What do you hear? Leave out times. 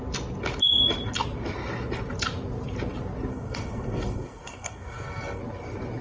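Close-up chewing of a person eating rice and fish by hand, with many short wet mouth clicks and occasional crunchy bites, over a steady low hum.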